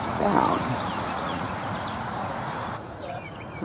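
Outdoor ambience: a steady rushing background with faint, short rising chirps of birds. The background drops abruptly about three seconds in.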